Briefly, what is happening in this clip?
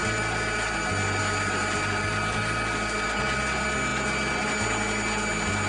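Electric stand mixer running steadily at speed, its beater turning in a stainless-steel bowl as it mixes in sugar.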